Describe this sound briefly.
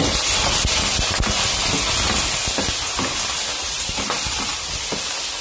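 Shrimp sizzling in olive oil in a hot nonstick frying pan: a steady frying hiss that starts as they go into the pan, with scattered clicks and scrapes of a silicone spatula stirring them.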